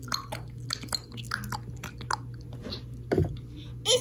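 Small toys being handled close to the microphone: a string of irregular small clicks and soft rustles, with a duller thump about three seconds in.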